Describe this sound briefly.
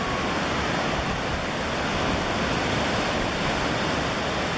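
Ocean surf breaking and washing below a rocky cliff, with wind on the microphone: a steady, continuous rush of noise.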